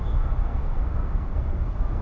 kyu shiba-rikyu gardens, tokyo - helicopter
Tokyo, Japan